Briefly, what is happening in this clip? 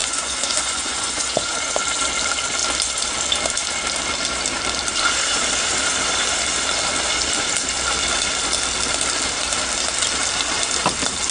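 Hot oil sizzling steadily in a frying pan, with scattered small pops.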